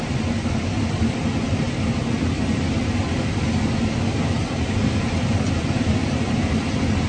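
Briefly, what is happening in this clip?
Combine harvester running steadily while harvesting corn, heard from inside the cab: a constant low drone of engine and threshing machinery.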